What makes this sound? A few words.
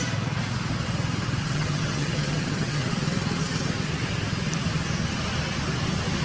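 ambient noise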